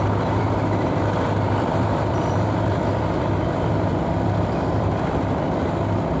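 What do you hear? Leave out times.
Fordson Major tractor engine running steadily under load as it pulls a spring-tine cultivator through ploughed soil.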